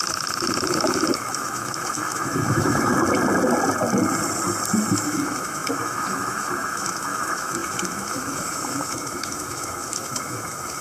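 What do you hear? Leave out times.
Underwater ambience on a scuba dive.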